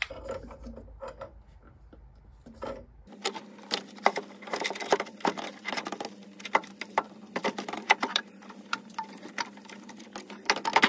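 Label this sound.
boiler pump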